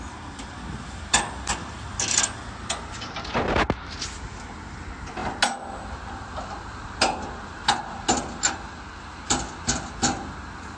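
Sharp metal clanks and knocks, a dozen or so at uneven intervals, from the steel rear doors of a shipping container as its locking handles and bars are worked shut. A steady low rumble runs underneath.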